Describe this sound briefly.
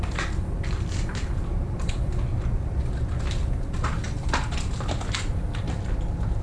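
Footsteps crunching over rubble and broken debris: an irregular series of crunches and clicks over a steady low rumble.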